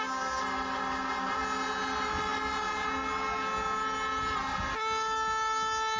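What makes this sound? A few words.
horn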